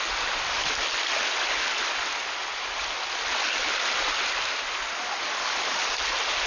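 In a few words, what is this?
ocean waves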